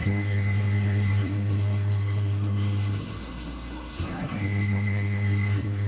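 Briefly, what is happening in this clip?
Tormach PCNC 1100 CNC mill running an engine-turning program, an abrasive stick working an aluminium plate under splashing flood coolant.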